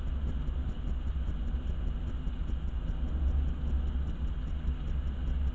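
Hurricane wind and rain heard from indoors as a steady low rumble, with an even hiss of rain over it.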